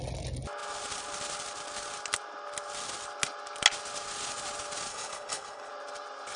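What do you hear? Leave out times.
A plastic bag over a hand rubbing and scrunching through hair as dye is worked in, with scattered small clicks.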